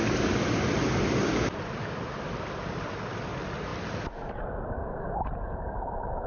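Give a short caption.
Steady rush of a small mountain creek.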